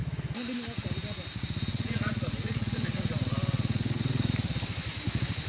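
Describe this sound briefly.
A motor running.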